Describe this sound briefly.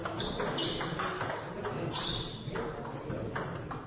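Table tennis rally: the ball clicks sharply off the bats and table in quick succession.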